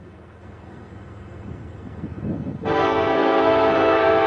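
Approaching Norfolk Southern diesel locomotive: a low rumble builds, then about three seconds in its air horn sounds one long, steady chord of several tones.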